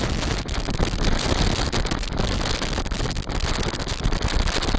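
Loud wind noise buffeting the microphone on a moving boat, an uneven rumble with a hiss of rushing air and water over it.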